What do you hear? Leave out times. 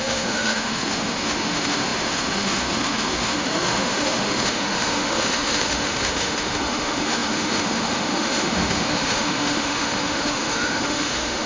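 Automatic welding machine's arc running steadily on the circumferential seam of a rotating water heater tank, a continuous even welding noise.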